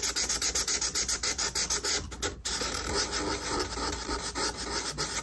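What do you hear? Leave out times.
Felt-tip Sharpie marker scratching rapidly back and forth on paper as a drawing is coloured in, in quick, even, faint strokes.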